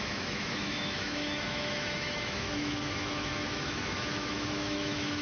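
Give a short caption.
Steady rushing hiss and hum of a running HOMAG panel saw cell and its dust extraction, with no cutting strokes; the hum swells a little now and then.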